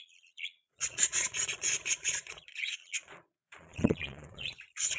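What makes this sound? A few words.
budgie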